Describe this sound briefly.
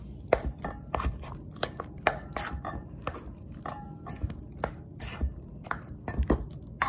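A metal fork stirring a thick mayonnaise-and-cheese mixture in a stainless steel mixing bowl, clinking and scraping against the bowl in an irregular run of knocks.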